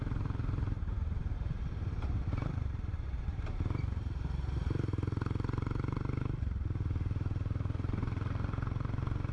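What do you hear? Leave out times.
Kawasaki Estrella 250's air-cooled four-stroke single-cylinder engine running under way.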